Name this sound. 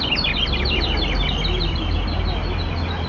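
bird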